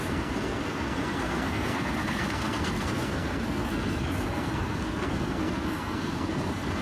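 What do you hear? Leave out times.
Freight train of autorack cars rolling past close by: steady wheel-on-rail noise with clickety-clack of wheels over the rail joints.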